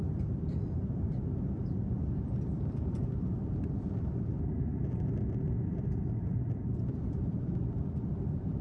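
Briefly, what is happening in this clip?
Steady jet airliner cabin noise in flight: a constant low rumble of engines and airflow heard from a window seat.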